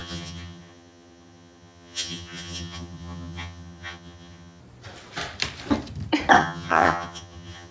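Toy poodle barking: a few short barks about five seconds in, then two loud barks about half a second apart. Quieter clicks and knocks come earlier.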